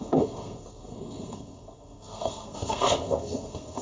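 Page of a large paperback picture book being turned by hand: a sharp tap about a third of a second in, then a soft paper rustle and scuffing that builds in the second half.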